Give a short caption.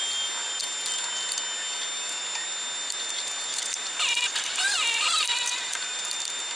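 Sped-up sound of a subwoofer being reassembled by hand: quick irregular clicks and knocks of screws, panels and tools, with a few short high squeaks.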